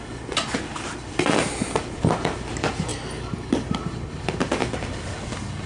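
Irregular light clicks and taps, a few each second with a louder cluster about one and a half seconds in, from small beagle puppies scampering and playing with toys on a carpeted floor.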